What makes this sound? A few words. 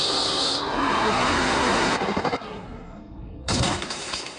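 distorted noise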